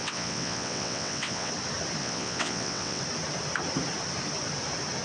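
Rushing stream water, a steady hiss, with four sharp knocks about a second apart.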